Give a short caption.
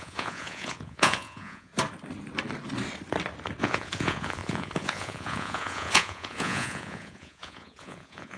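Ice skate blades scraping and carving on rink ice, with many sharp clacks of a hockey stick striking a puck and the ice during stickhandling and shots.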